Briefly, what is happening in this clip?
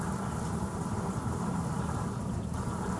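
Garden hose spraying water while a push lawn mower is washed down.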